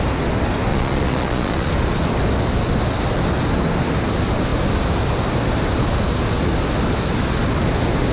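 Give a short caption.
Steady rush of wind over the microphone of a 1946 Piper J-3 Cub in flight, with the engine and propeller droning low underneath.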